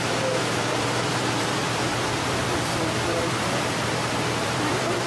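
Steady hiss and low hum of room noise in a large hall, with faint distant talking.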